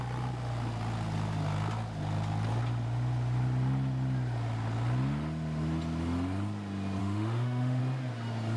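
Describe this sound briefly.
Engine of a caged Jeep rock crawler running under load as it climbs over boulders.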